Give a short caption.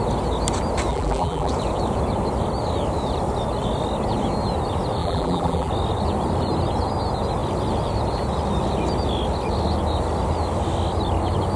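Small birds chirping continuously over a steady low rumble.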